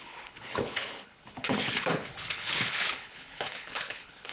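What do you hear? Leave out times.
Packing paper and bubble wrap rustling and crinkling as a cardboard box is opened and a blue-and-white Spode ceramic cake-stand plate is unwrapped.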